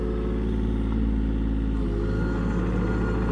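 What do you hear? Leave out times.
John Deere 35G compact excavator's diesel engine running steadily as it digs and moves.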